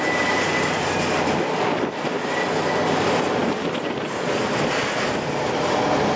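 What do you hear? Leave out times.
Freight train wagons rolling past on steel rails, with a steady rumble, repeated clicks over rail joints and brief, thin wheel squeals.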